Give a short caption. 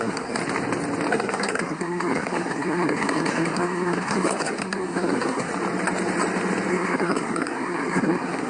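Ride-on miniature railway train running along the track: steady rolling clatter of the wheels on the rails with a steady hum from the locomotive's drive. Sharp clicks come now and then.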